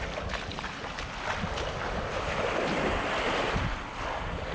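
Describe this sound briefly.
Small waves washing up on a sandy shore, swelling and fading in several surges, with wind buffeting the microphone.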